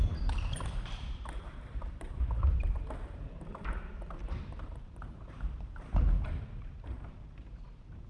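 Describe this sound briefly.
Celluloid-type table tennis balls ticking off tables and bats in irregular clusters, mixed with a few loud sharp knocks and shuffling footsteps on a wooden sports-hall floor.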